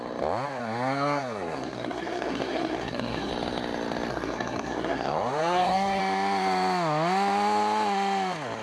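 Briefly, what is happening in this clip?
Stihl MS 200T top-handle chainsaw idling.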